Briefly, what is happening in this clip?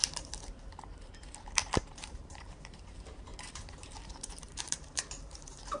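Grey parrot cracking and chewing grain kernels with its beak: irregular sharp cracks over a continuous low crackle.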